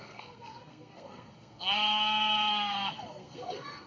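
A sheep bleating once, a single steady-pitched call of a little over a second, starting about two seconds in.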